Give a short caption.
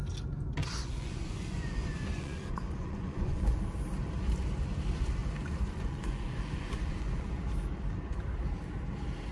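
A car driving, heard from inside the cabin: a steady low road and engine rumble.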